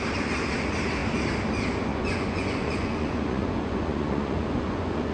Legnica, Polska - birds vs train
Legnica, Poland, 10 October 2014